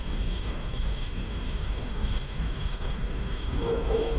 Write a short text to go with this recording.
Insects, Binaural recordings, Sony PCM D100+ Soundman OKM II